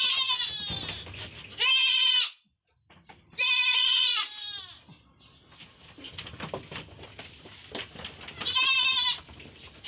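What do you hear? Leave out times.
Goats bleating again and again, about a dozen short wavering calls, with short knocks and scuffling between calls.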